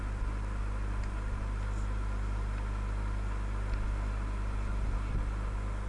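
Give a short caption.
Steady low hum with faint hiss, unchanging throughout, with a few faint clicks later on.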